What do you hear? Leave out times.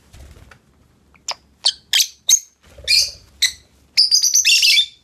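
Pet lovebirds chirping: short, sharp high-pitched calls at irregular gaps, some in quick clusters.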